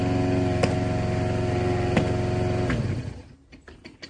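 Briggs & Stratton single-cylinder engine of a Toro Recycler walk-behind mower running steadily under cutting load, then cutting out about three seconds in as the deck clogs in tall, wet grass. A few faint clicks follow.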